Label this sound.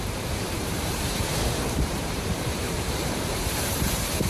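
wind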